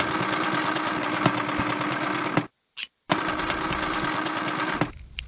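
Sewing machine stitching at speed, a fast even clatter of needle strokes over its motor hum. It stops short about two and a half seconds in, starts again after a brief burst, and runs down near the end.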